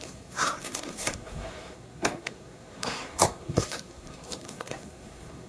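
Thick glossy slime being kneaded and folded by hand to mix in glitter, giving faint sticky crackles and snaps that thin out after about four seconds.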